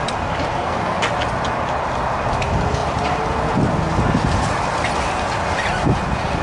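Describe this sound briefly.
Steady rushing outdoor background noise with a few faint knocks and clicks as a BMX bike is lifted onto a car roof bike rack and set into its clamp.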